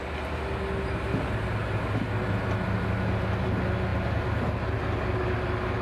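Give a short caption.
Class 68 diesel-electric locomotive passing close by with its Caterpillar V16 engine running. A steady low drone with a few held tones grows louder as the locomotive draws near.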